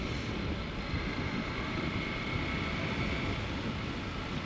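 Motorcycle engine running steadily under way, mixed with the rush of wind and road noise, with a faint steady high whine over it.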